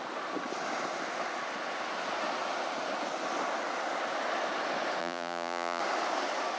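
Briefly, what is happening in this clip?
Ocean surf: a steady rush of waves breaking and washing up the beach.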